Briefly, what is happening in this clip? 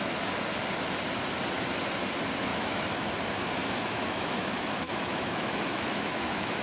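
Union Falls, a tall, wide waterfall, pouring steadily: a constant, even rush of falling water.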